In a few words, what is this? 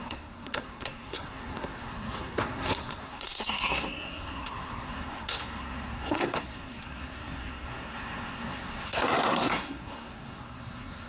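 transmission parts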